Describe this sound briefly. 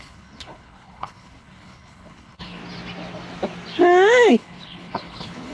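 Chickens clucking.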